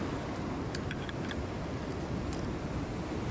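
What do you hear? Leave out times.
Steady rush of a fast-flowing river over rocks.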